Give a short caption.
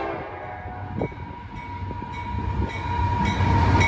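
Freight locomotive horn on a CSX intermodal train blowing a string of short and long blasts as the train approaches.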